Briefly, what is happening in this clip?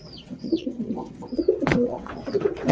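A pigeon squab peeping.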